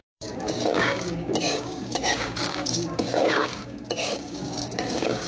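Metal spatula scraping and stirring roasting barako coffee beans around a metal pan, the dry beans rattling and sliding against the pan in repeated sweeps, about one or two a second.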